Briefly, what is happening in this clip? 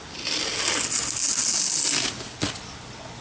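The skin of a horse mackerel being peeled off the flesh by hand, tearing in two spells.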